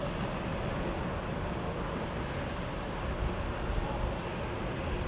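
Boat engines running on the water, a steady low rumble mixed with wind noise.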